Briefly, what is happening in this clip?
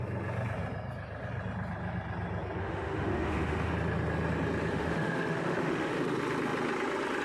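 Escorts Powertrac tractor's diesel engine running.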